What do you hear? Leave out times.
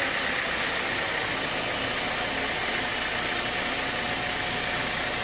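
Band sawmill running with a continuous, steady mechanical noise.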